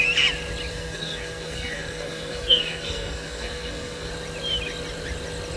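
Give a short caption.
Several wild birds calling: scattered short chirps and quick rising and falling whistles, over a steady low electrical hum and a low rumble.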